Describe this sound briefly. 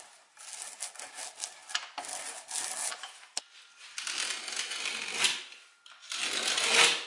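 A small paint roller spreading PVA glue over a wooden frame, making a dense sticky crackle.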